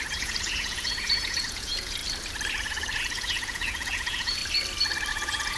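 Frogs trilling: three long, rapid trills of about two seconds each, with scattered short, higher chirps around them.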